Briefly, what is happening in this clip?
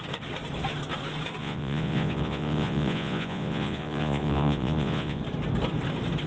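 Subaru Impreza N4 rally car's turbocharged flat-four engine heard from inside the cabin under full stage pace, its pitch repeatedly rising and dropping as it is driven hard through the gears.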